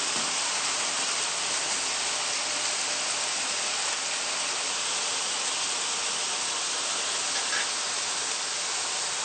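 Liquid nitrogen poured from a dewar onto a ball of putty, hissing steadily as it boils off on contact. A couple of light knocks come near the end.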